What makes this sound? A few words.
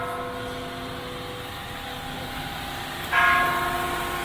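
bell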